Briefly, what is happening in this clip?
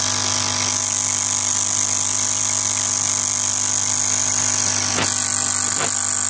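Steady hum and hiss of a fuel injector flow test: the electric fuel pump is running while a Delphi 55 lb low-impedance injector fires rapid pulses of fuel into a glass measuring cup.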